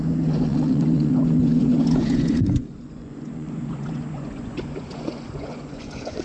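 A steady low motor hum that stops with a knock about two and a half seconds in. It leaves quieter creek water and small clicks.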